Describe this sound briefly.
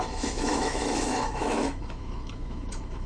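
Close-up eating sounds: chewing, with small clicks of chopsticks and dishes throughout.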